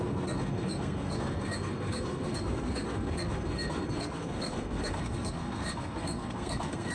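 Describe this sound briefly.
Tractor-driven straw reaper running.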